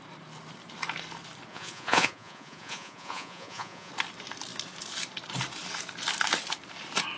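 Plastic packaging wrap crinkling and crackling as it is cut and peeled off a wrapped knife. There are scattered clicks, one sharper snap about one and a half seconds in, and denser crackling in the second half.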